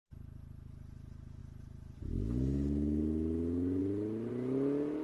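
A motor vehicle engine running steadily, then from about two seconds in revving loudly with its pitch rising steadily, cutting off abruptly near the end.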